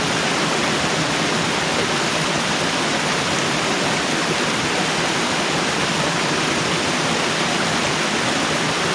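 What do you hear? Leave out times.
Kiyomizu Falls, a tall thin waterfall, pouring steadily: an even rush of falling water with little low rumble and no change throughout.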